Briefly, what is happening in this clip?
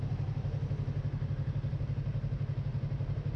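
Yamaha MT-03 motorcycle engine idling steadily while the bike stands still.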